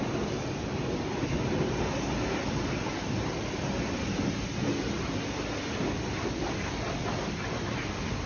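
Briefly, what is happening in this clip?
Pressure-washer wand spraying water onto a muddy dirt bike.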